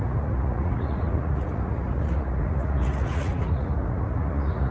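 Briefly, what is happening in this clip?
Outdoor ambience: a steady low rumble with a few faint short chirps and small clicks scattered through it.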